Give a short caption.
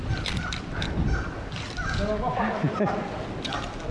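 A black-legged kittiwake colony calling, with many short, harsh calls overlapping. Scattered sharp clicks come from climbing hardware on the rope.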